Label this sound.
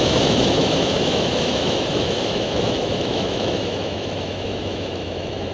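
road noise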